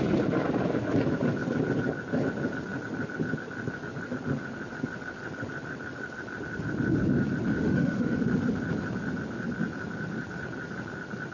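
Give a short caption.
Heavy rain falling steadily.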